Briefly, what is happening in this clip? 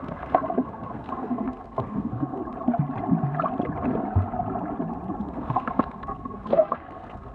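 Water sloshing at the surface as the camera goes under.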